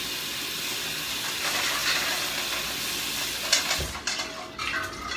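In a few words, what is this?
water tap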